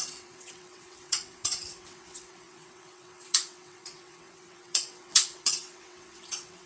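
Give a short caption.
A metal spoon clinking and scraping against a ceramic plate during eating, in about twenty scattered sharp clicks, over a faint steady hum.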